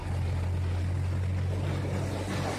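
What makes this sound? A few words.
vehicle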